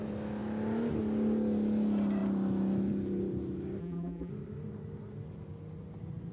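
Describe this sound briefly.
Ferrari 250 Testa Rossa's V12 engine revving up and down as the car powerslides on ice.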